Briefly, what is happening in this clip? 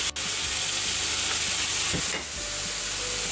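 Steady sizzling of sliced mushrooms frying in sunflower oil in a pan.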